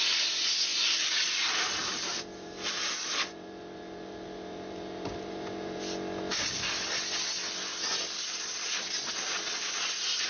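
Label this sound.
air blow gun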